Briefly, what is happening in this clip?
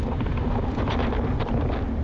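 Wind buffeting an action camera's microphone during a mountain bike ride, a steady roar with a low hum underneath. Scattered short clicks and rattles come through it.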